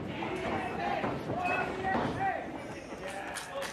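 A few dull thumps of wrestlers' boots on the ring canvas as an elbow tie-up breaks, over scattered voices from the audience.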